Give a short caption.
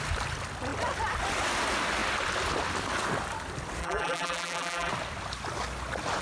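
Small sea waves washing onto a pebbly shore.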